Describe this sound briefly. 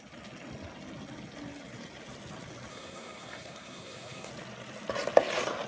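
A metal ladle stirring stew in a metal cooking pot, scraping through the food and clinking sharply against the pot's side about half a dozen times.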